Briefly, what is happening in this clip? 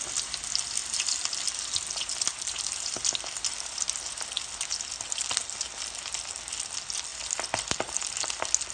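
Kokoreç-filled yufka börek deep-frying in a pan of hot oil.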